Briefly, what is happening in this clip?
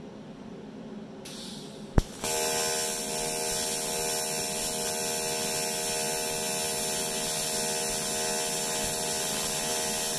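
AC TIG welding arc on aluminium buzzing steadily with a hiss, as a tube handle is welded to the boat hull.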